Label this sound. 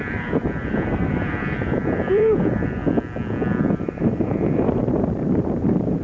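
snowmobile engine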